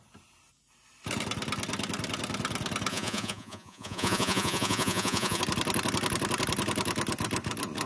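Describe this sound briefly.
Metal tool knocks and clicks on the rear strut's lower bolt.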